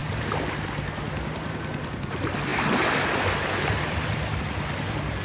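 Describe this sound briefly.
Small waves washing onto a beach.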